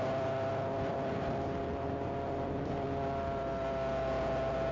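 Electric motor and five-blade propeller of an E-flite Spitfire Mk XIV RC model running steadily in flight as a high whine, with air rushing past the onboard camera.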